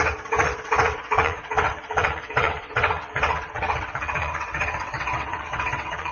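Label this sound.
tractor engine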